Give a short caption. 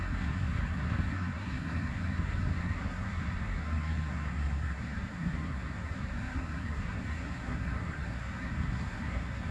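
Mercedes-Benz OM936LA six-cylinder diesel of an O500U city bus with Voith DIWA.6 automatic gearbox, running steadily under load as the bus drives uphill, heard from inside the passenger cabin.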